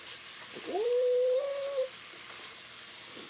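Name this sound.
frying meat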